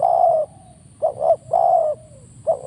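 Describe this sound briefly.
Spotted dove cooing.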